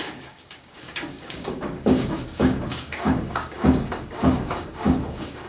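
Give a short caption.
Knocking and scraping as a Land Rover 2.25-litre diesel engine hanging from an engine hoist is rocked back and forth to work it off the bell housing. Scattered clicks.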